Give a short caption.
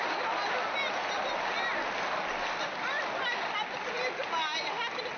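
Tennis arena crowd: many spectators talking and calling out at once, a dense babble of voices with no single speaker standing out.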